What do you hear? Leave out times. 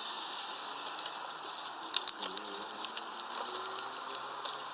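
European greenfinches feeding on sunflower seeds at a feeder tray: a dense, irregular patter of sharp clicks and taps from beaks cracking husks and pecking at the tray.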